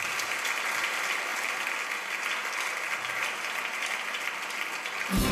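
Audience applauding steadily. Near the end the band comes in suddenly with a loud opening chord.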